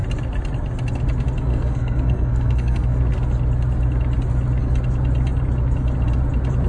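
A car with an aftermarket Borla exhaust cruising at a steady highway speed, heard from inside the cabin: a steady low exhaust drone with road noise.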